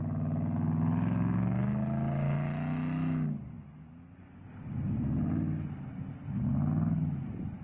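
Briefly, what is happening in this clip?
Chevrolet TrailBlazer SUV's engine revving hard under load as it claws up a muddy slope.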